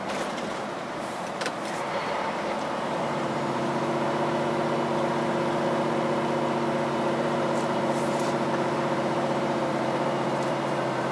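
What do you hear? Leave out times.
Scania truck's diesel engine running steadily on the road, heard from inside the cab.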